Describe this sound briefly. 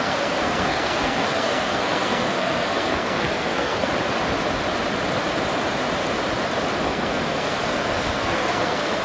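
Ocean surf washing over a flat sandy beach: a steady, even rush of small breaking waves and foam.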